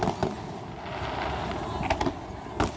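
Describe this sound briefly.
Fireworks display: aerial shells bursting in a string of sharp bangs, a dozen or so at uneven intervals, over a continuous noisy background.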